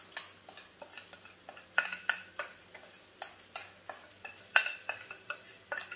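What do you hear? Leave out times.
A utensil clinking and scraping against a glass mixing bowl as cornbread batter is scraped out into a hot, oiled pan.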